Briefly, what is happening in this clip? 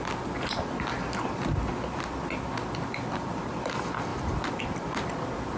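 Biting and chewing a chocolate-coated ice cream bar with nut pieces.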